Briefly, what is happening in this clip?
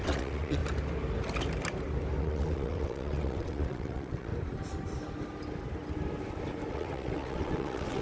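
A road vehicle's engine running steadily as it drives along, with wind rumbling on the microphone.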